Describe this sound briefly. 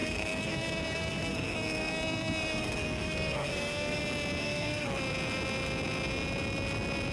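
Motorcycle engine and riding noise sped up with the time-lapse, heard as a steady high-pitched drone over a rushing noise.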